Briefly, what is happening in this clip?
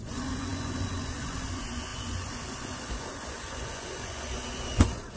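Cordless drill boring holes through a steel patch plate on a bus body.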